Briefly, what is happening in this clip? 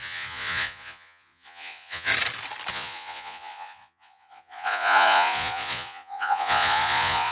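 Hands handling sweets and their packaging: hard candy-coated sweets clicking and rattling in small plastic containers and on a tabletop, with plastic caps being worked.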